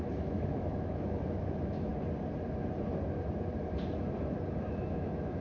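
Steady low background rumble of room noise, with a faint click about three and a half seconds in.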